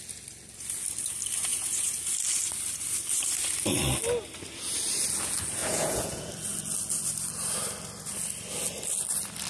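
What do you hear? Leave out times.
Crinkling plastic and rustling evergreen boughs as a fresh Christmas wreath is handled and set down, in irregular bursts.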